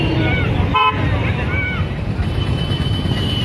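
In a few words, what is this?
vehicle horn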